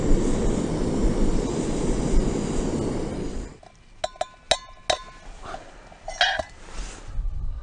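Canister gas camping stove burner running steadily under a steaming metal pot, cutting off sharply about three and a half seconds in. Then several light metallic clinks that ring briefly, as the metal pot and its lid are handled, with a few softer handling sounds after.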